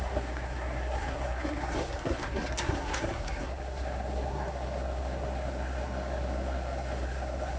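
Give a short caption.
Hyundai mini excavator's diesel engine running steadily close by, with a steady whine over the engine drone as the hydraulic boom and bucket are swung into position.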